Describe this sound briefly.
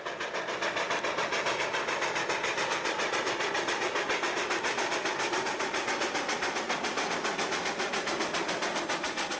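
Steam locomotive running.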